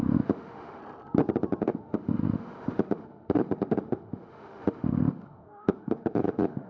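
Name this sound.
fireworks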